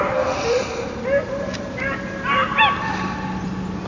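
Beagles baying while running a rabbit: a string of short, pitched, honking bawls, several in quick succession near the middle, over a steady low hum.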